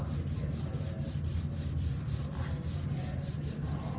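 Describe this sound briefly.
A drawing tool rubs back and forth on paper in quick, repeated short strokes as a sphere is shaded, with a steady low hum underneath.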